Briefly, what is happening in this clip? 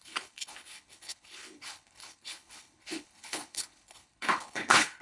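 A yellow padded paper mailer being cut with scissors and torn open by hand: a run of short snips and crinkling rustles.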